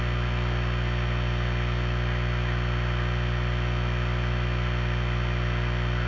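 Steady low electrical hum, a set of constant mains-frequency tones, with an even hiss over it and no change in level.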